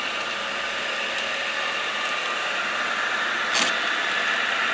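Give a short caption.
Continuous band heat sealer running, its motor, belts and rollers giving a steady mechanical hum with faint steady tones.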